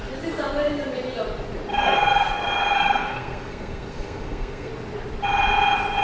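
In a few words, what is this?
telephone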